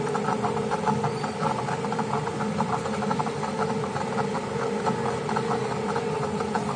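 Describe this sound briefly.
Electric potter's wheel running steadily: a motor hum with a fast, even rattle as the wheel head spins.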